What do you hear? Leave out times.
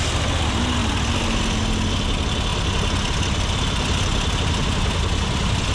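Adventure motorcycle's engine running as the bike rides out of a shallow river crossing and up the rock bank, with a steady rushing noise over a low rumble.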